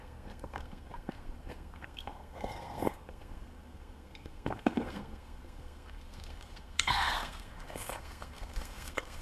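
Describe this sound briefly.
Close-up mukbang eating sounds: chewing with many small wet mouth clicks and smacks, broken by several noisy slurps of hot hotpot broth drunk from a bowl.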